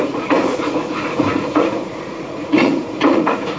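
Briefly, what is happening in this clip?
A cooking utensil stirring and scraping noodles in a hot frying pan, with a few short knocks against the pan, several of them coming close together later on.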